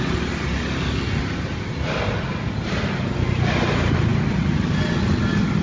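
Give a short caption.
Street traffic.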